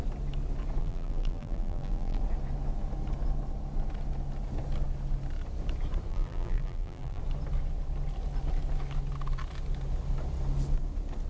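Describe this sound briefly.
A moving motor vehicle's engine and road noise heard from on board.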